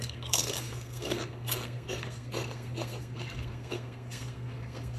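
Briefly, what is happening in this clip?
A Pringles potato crisp being bitten and chewed.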